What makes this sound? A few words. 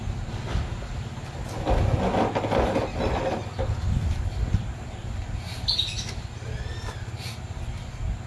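rifle stock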